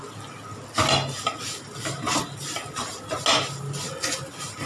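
Silicone spatula scraping and knocking against a nonstick kadhai while stirring semolina roasting in ghee: irregular strokes, the loudest about three and a half seconds in.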